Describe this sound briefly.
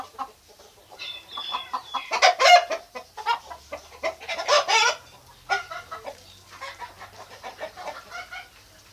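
White Australorp chickens clucking and calling in bursts.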